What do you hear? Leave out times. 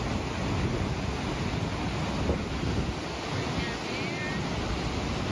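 Water released from the full Buffalo Bill Dam reservoir blasting out of the canyon wall and crashing into the gorge below: a loud, steady rush of whitewater with a low rumble, and wind on the microphone.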